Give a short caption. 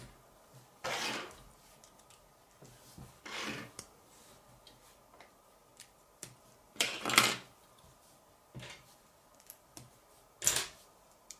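Plastic K'nex rods and connectors clicking and clattering as they are handled, snapped together and set down on a wooden tabletop.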